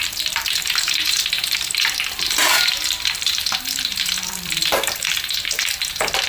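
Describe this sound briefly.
Hot cooking oil sizzling in a wok around lumps of salt, a dense, steady crackle of small pops.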